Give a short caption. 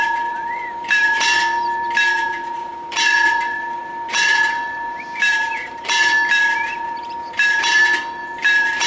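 The two warning bells of an Italian FS 64-type level crossing ring loud and continuously as the crossing closes for a train.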